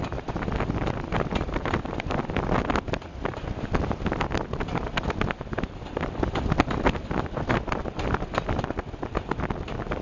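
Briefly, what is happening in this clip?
Wind buffeting the microphone at the window of a moving train, loud and gusting, over the train's running noise.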